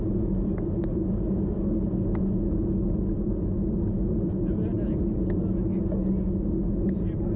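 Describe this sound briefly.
Steady rush of wind and tyre noise on the microphone of a handlebar-mounted action camera while a road bike rides at speed on asphalt, with clusters of faint clicks in places.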